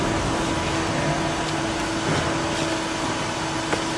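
CNC oscillating knife foam cutting machine running: a steady machine hum with one held tone, and a single light click near the end.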